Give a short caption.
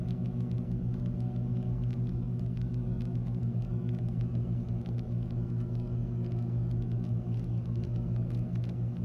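Cessna 310Q's two six-cylinder piston engines droning steadily on final approach, heard inside the cabin.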